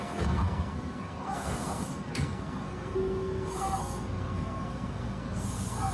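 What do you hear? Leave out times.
Tobu 9050 series commuter train standing at a station platform as its doors open.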